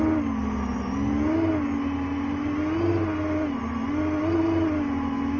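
The quadcopter's four iFlight XING 2814 1100KV motors spinning 10x5x3 HQProp propellers, whining as heard from the onboard microphone. Its pitch swells up and falls back about every second and a half as the throttle is worked in acro flight.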